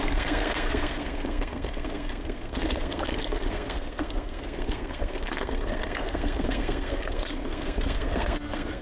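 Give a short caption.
An off-road vehicle crawling slowly along a rough dirt trail: a steady low engine hum with scattered rattles and knocks from the vehicle going over uneven ground.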